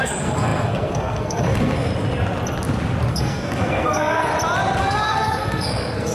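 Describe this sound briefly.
Indoor basketball game: a ball bouncing on the hardwood court amid players' shouts and chatter, echoing in a large sports hall.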